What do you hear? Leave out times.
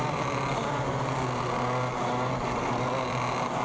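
Racing kart engine heard from on board during a race, its pitch rising and falling again and again as it revs up and drops back through the corners, with the engines of other karts close by.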